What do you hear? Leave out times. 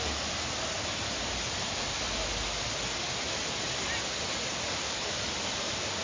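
A waterfall cascading over rocks, giving a steady, even rush of falling water.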